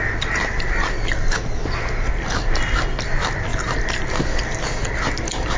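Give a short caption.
Close-up wet chewing and mouth clicks of someone eating soft khichdi by hand, with fingers squishing and scraping through the khichdi on a metal plate; many small irregular clicks.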